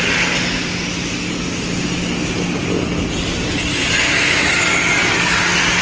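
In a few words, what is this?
knocking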